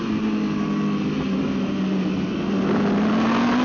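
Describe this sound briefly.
Onboard superbike inline-four engine.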